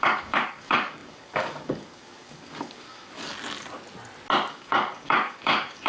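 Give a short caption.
Kitchen knife chopping courgette into chunks on a wooden cutting board.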